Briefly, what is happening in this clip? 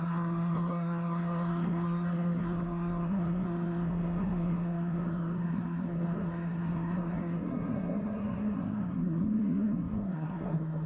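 Honda Civic EK's naturally aspirated VTEC four-cylinder engine droning at highway cruise, heard from inside the cabin.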